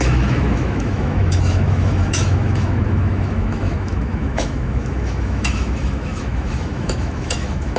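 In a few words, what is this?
spatula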